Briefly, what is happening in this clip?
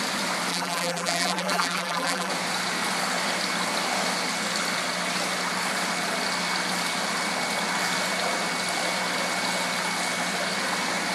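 Steady splashing rush of water from an indoor koi pond's waterfall and jet returns, with a faint steady hum beneath.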